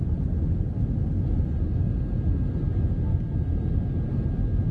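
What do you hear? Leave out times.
Steady low drone inside the cabin of an Airbus A320 under power, with a faint steady whine above it and no change in level.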